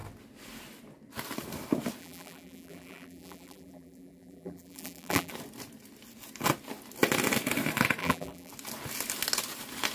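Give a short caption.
Thick plastic bubble wrap being torn open and pulled off a boxed parcel by hand.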